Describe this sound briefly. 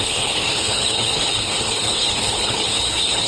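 Parrot AR.Drone 2.0 quadcopter's four electric rotors running steadily as it hovers and flies low: a high whine that wavers a little in pitch over a rushing hiss.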